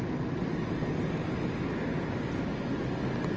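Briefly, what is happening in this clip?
Steady low background rumble, with a few brief high vocal sounds from young children at the table.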